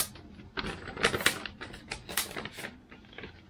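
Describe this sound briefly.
Sharpened kitchen knife slicing through a sheet of glossy paper to test the edge.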